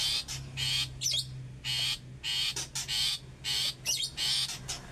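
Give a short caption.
Caged long-tailed shrike calling.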